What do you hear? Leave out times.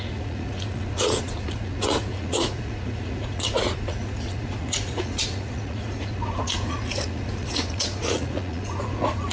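A person chewing food with the mouth close to the microphone.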